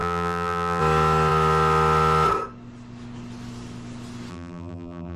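Pneumatic chamfering tool set into a chamfer table, running with a loud steady whine, then stopping abruptly about two and a half seconds in. A much quieter steady low hum carries on after it.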